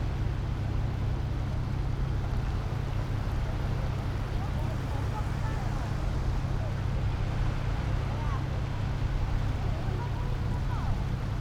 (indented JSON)
{
  "title": "Bali, New Taipei City - On the beach",
  "date": "2012-07-01 17:14:00",
  "latitude": "25.16",
  "longitude": "121.43",
  "timezone": "Asia/Taipei"
}